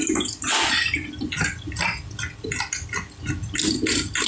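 Diesel fuel running from a bleed hose into a plastic bottle, splashing and trickling unevenly, as air is bled out of the WD615 diesel's fuel filters. The fuel is now coming through without air.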